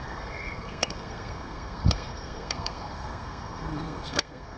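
Knife and fork clicking against a plate a few times while food is cut, with a dull thump about two seconds in, over steady outdoor background noise.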